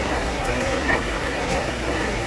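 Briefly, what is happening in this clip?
A steady mechanical hum, like a running fan, with a few faint soft clicks as halved green yuzu are squeezed by hand into a stainless steel bowl.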